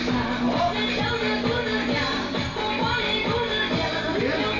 In the nursing home, Binaural recordings, Zoom H6+ Soundman OKM II
24 December 2013, ~10:00